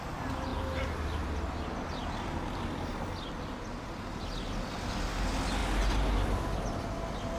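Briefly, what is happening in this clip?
Street traffic running steadily.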